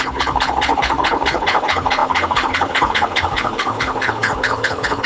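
1972 Cadillac 472 cubic-inch V8 running at low speed with a loud, even knock about six times a second over a low rumble. The knock comes from a connecting rod that has come off the crankshaft.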